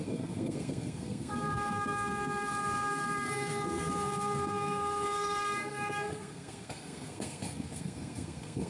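Metre-gauge diesel locomotive's horn sounding one long steady blast of about five seconds, starting about one and a half seconds in, heard from a coach further back over the rumble and clatter of the coaches running on the track.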